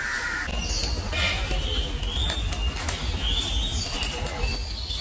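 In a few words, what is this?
bird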